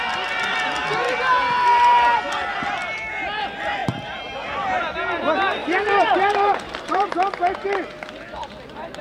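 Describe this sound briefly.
Voices of players, bench and spectators shouting during a minifootball match.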